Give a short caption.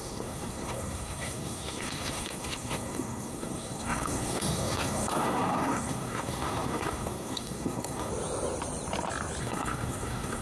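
Forest ambience: a steady, high-pitched insect chorus.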